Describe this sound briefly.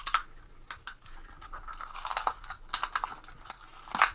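Hardened epoxy resin being peeled and popped out of a silicone five-channel split pour cup: irregular crackling, snapping and peeling as the cured resin comes away from the flexed silicone.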